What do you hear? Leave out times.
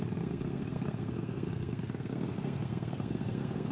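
Bored-up 160cc Yamaha Vega ZR motorcycle engine revving through a C2speed 'silent'-type prototype exhaust: quick repeated throttle blips.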